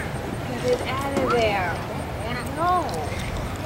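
Distant voices of players and spectators shouting and calling across a soccer field, in short scattered calls over a low outdoor background.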